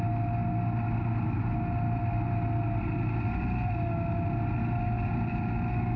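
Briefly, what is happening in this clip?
Snapper Pro SS100 36-inch stand-on mower running while cutting grass: a steady engine drone with a high whine over it that dips slightly in pitch a few times.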